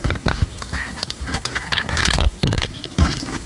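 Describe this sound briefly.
Dishes and kitchen utensils being handled on a counter: an irregular run of clinks, knocks and scrapes.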